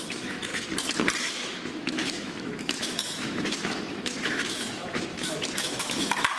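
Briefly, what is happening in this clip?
Epee fencers' footwork and blade contacts during a bout: a run of irregular taps, knocks and thuds, ending with a sharp cry as the fencers close.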